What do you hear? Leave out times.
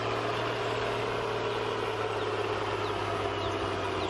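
Cattle mooing.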